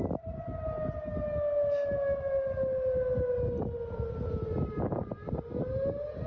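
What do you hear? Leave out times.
Civil air-defence siren sounding the air-raid alert signal in a test.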